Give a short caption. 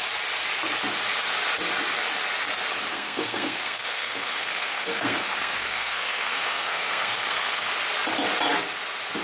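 Sliced ridge gourd, potato and chickpeas sizzling steadily in hot oil in an aluminium kadhai while a metal spatula stirs them, scraping and tapping against the pan now and then.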